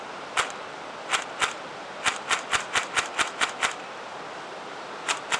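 Electric M41 airsoft gun (AEG) firing BBs in quick single shots, each a sharp snap, about four a second in two strings with a pause of over a second between them.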